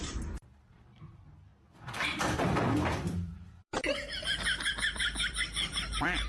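People's voices and laughter, quick repeated bursts, with a sharp rising-and-falling cry about six seconds in; a loud burst of noise comes before it, from about two to four seconds in.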